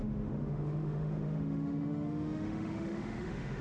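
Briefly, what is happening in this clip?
LS V8 in a stock-car race vehicle at lapping speed, heard from inside the cockpit, its pitch rising and falling with throttle and lifts.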